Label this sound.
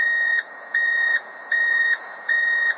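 crossing bell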